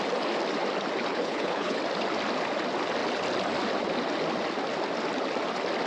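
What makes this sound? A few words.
river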